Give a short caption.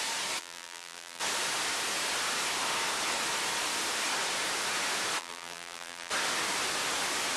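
Rocket engine of Armadillo Aerospace's Pixel quad vehicle firing continuously during a tethered hover: a loud, steady, rushing hiss of exhaust, with a faint steady tone underneath.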